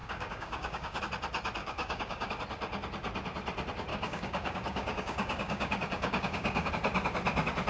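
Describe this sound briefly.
Two-cylinder GWR Modified Hall 4-6-0 steam locomotive No. 6989 Wightwick Hall running towards the listener, its exhaust beats growing steadily louder.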